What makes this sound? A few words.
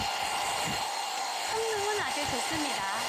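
hair dryer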